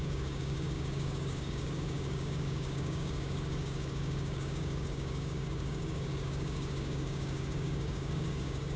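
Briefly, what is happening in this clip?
Helicopter engine and rotor running with a loud, unchanging drone.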